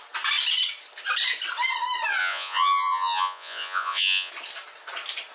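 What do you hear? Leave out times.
Small dogs yelping and squealing in many short, high-pitched bursts of wavering pitch while they tussle in play.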